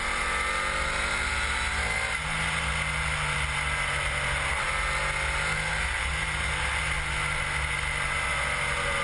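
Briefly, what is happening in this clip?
Sport motorcycle engine at speed on a racetrack, its pitch rising and falling through the corners with a few sudden jumps where gears change, under heavy wind rumble on the bike-mounted camera's microphone.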